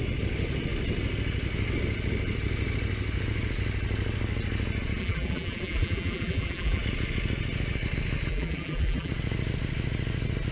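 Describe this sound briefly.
KTM motorcycle engine running steadily at a low, even pitch, heard close up from the rider's on-board camera, with no revving.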